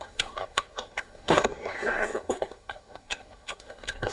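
Close-miked eating sounds of sucking marrow out of roasted beef bones and chewing: a run of short wet mouth clicks and smacks, with a louder slurp about one and a half seconds in.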